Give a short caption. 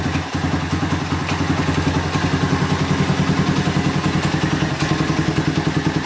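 Honda Mega Pro's single-cylinder four-stroke engine idling steadily through a short open exhaust.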